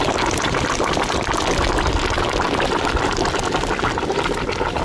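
Cooking pot bubbling at the boil, a steady dense run of small pops and crackles.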